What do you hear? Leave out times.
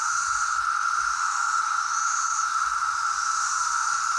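A chorus of cicadas: a steady, loud droning buzz.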